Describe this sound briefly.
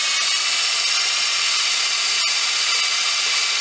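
Electric drill spinning a paddle mixer in a bucket of joint compound to mix water into it. A few short trigger bursts come first.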